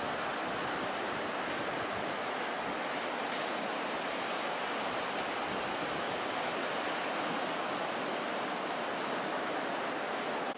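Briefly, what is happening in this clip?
Steady wash of small ocean waves breaking and running up the beach.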